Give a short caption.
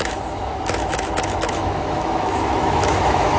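EF81 electric locomotive hauling the E26 Cassiopeia sleeper train approaching.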